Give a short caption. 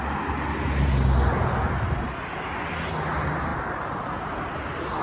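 Road traffic on a multi-lane street.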